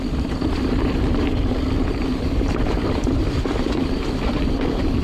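Mountain bike rolling fast over a dirt trail: steady tyre rumble with scattered clicks and rattles throughout.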